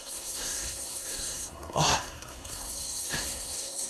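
Fast-flowing channel water rushing steadily, with a short sharp burst of noise about halfway through and a smaller one near the end.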